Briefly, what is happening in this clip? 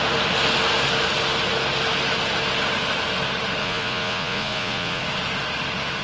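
Case 1490 tractor's four-cylinder diesel engine running steadily under load while its front and rear mowers cut grass.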